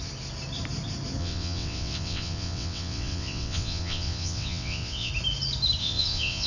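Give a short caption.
Bees buzzing at flowers.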